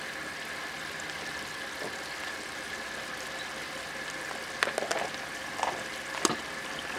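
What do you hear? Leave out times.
A 4x4 SUV's engine running steadily at low speed as it crawls along a rocky off-road track.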